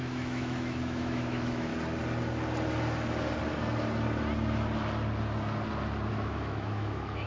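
A motorboat engine drones steadily, its pitch shifting slightly a couple of times. It grows a little louder toward the middle, as if the boat is passing.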